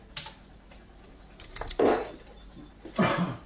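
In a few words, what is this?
darts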